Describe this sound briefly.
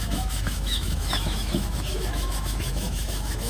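Mason's steel trowel scraping and rubbing against brickwork.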